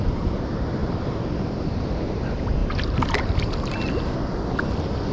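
Wind buffeting the microphone over water lapping against a sit-on-top fishing kayak on open sea, with a short run of sharp clicks and splashes about three seconds in as a small fish is reeled up.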